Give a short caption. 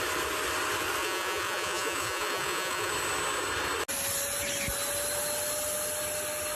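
Suction motor of a handheld wet-and-dry sofa and carpet washer running steadily, a rushing noise with a steady whine.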